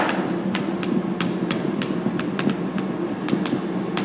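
Chalk writing on a blackboard: a string of irregular sharp taps and clicks, about a dozen, over a faint steady room hum.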